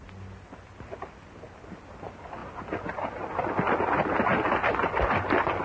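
Hoofbeats of a horse approaching on hard ground, a rapid clatter that grows steadily louder over several seconds.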